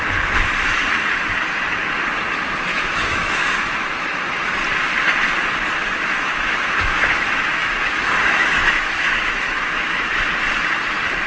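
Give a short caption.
Whitewater rapids rushing around a kayak running through them: a steady roar of fast, churning river water with a few louder splashes.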